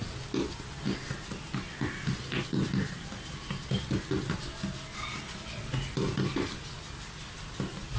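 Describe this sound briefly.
Hands patting and pressing pizza dough flat on a floured countertop: quiet, irregular soft thuds and taps in loose clusters.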